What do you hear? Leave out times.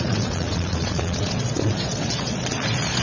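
Garlic, onion and ginger sizzling in a hot wok, with a metal spatula scraping and clinking against the pan as they are stirred.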